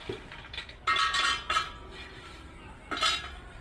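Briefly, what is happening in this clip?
Metal plate and pan clinking and scraping as cut fish pieces are tipped from a steel plate into an aluminium pan.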